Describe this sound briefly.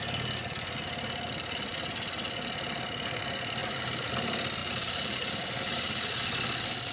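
Wood lathe spinning a cherry platter blank while a bowl gouge cuts into it, a steady loud cutting hiss over the lathe's running.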